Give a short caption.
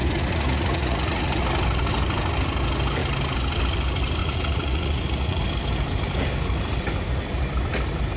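Diesel locomotive's engine running with a heavy, steady low rumble as it draws slowly past at close range hauling coaches.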